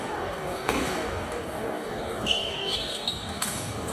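Celluloid-style table tennis ball clicking off rubber paddles and the table during a serve and rally: a few sharp, separate taps. A short high squeak comes about halfway through, along with the loudest tap.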